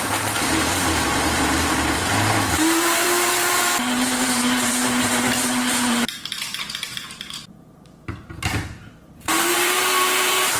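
Countertop blender crushing ice with milk, running steadily with its motor tone stepping to a new pitch partway through, then stopping abruptly about six seconds in. After a few knocks as the jar is lifted and set back on the base, it starts up again about nine seconds in.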